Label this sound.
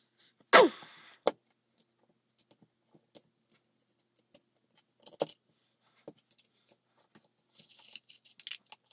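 pistol parts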